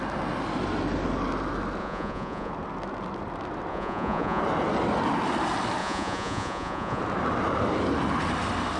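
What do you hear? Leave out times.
Road traffic passing one vehicle after another on a wet road, each swelling and fading as it goes by, with the hiss of tyres on wet tarmac.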